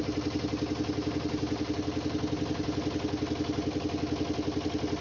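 Small motorboat engine running steadily, with a fast, even chugging pulse.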